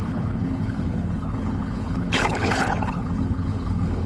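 A boat's motor running steadily with a low hum, and a short rushing noise about two and a half seconds in.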